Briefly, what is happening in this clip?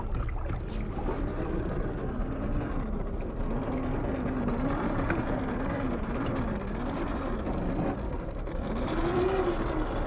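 Electric motor and drivetrain of a 1/10-scale RC rock crawler whining, its pitch rising and falling with the throttle, as the truck sloshes through muddy water.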